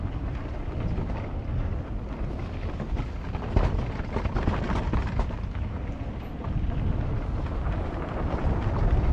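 Wind rumbling on a helmet or chest camera's microphone as a mountain bike rolls down a dirt trail, with tyre noise and rattling knocks from the bike over rocks about three and a half to five and a half seconds in. The rumble grows louder over the last few seconds as the trail steepens.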